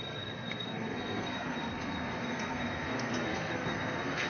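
Steady high-pitched buzzer tone from a fire-alarm control panel, set off by a pressed manual call point, heard faintly under a hiss of room noise, with a few light clicks.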